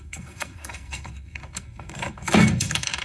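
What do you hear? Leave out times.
Small metal clicks of clevis and cotter pins being worked out of an aluminium bed-frame bracket, with a few knocks as the actuator and control box are handled against the frame.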